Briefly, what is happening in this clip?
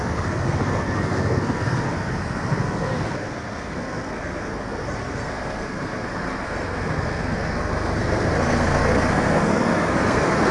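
Road traffic moving through a flooded street: a steady mix of motorcycle and car engines and tyres running through standing water.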